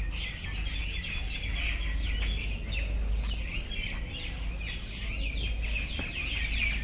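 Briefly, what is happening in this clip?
Many birds chirping continuously in a dense chorus of rapid, overlapping calls, over a steady low rumble.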